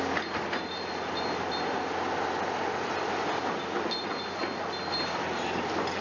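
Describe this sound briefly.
Caterpillar 336E excavator running under load, its diesel engine and hydraulics working steadily as the demolition crusher bites and breaks a concrete wall, with crunching and scraping of concrete.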